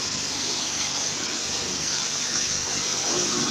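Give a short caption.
Steady hiss of a high-pressure water spray from a washer lance striking stainless steel as an IP67-rated checkweigher is washed down.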